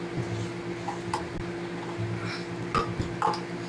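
A spatula scraping sweetened condensed milk out of a tin can over a glass blender jar, with a few light clinks and knocks; two sharper knocks come about three seconds in, the second the loudest. A faint steady hum lies underneath.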